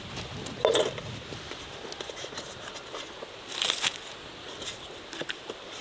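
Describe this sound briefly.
Outdoor handling noises.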